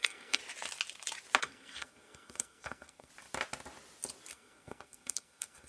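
Crinkling and small ticks of paper and foam adhesive dimensionals being handled and peeled off their backing sheet, irregular, with the loudest crackle about one and a half seconds in.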